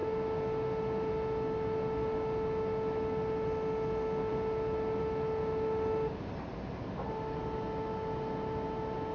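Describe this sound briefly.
Surface transducer (contact speaker) vibrating plywood with a steady 440 Hz test tone and its overtones as the wood resonates.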